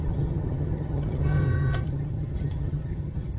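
Steady low road and engine rumble heard from inside a moving car, with a car horn sounding once for about half a second around one and a half seconds in.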